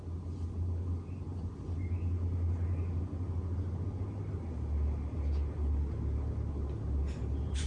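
53-inch Casablanca Halogen Star ceiling fan running at speed with five blades: a low, uneven rumble. A brief sharp click comes near the end.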